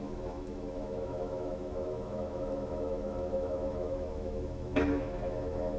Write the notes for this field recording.
air, wind, sand and tiny stones, broken reflector, leaves, flies, birds, breath and ... voices of a borehole